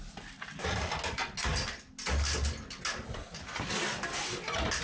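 Irregular rustling and clattering of things being handled close by, with several sharp knocks, the strongest about one and a half seconds in and again near the end.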